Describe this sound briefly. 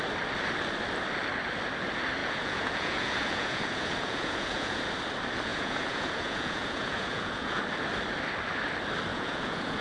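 Steady rushing noise of a mountain bike rolling along a gravel track, with wind buffeting the microphone.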